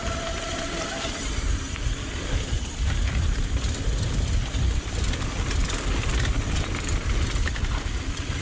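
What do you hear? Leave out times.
Mountain bike descending a trail, heard from a camera on the rider: wind buffeting the microphone over the rumble and rattle of tyres and frame on dirt.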